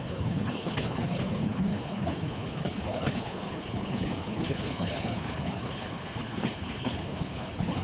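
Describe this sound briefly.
Running gear of a Pakistan Railways passenger coach at speed: a steady rumble with sharp, irregularly spaced clacks as the wheels cross rail joints and switches.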